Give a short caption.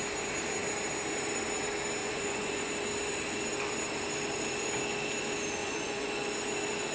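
Stretch film machine running, winding film onto a roll: a steady, even machine noise with a constant tone running through it.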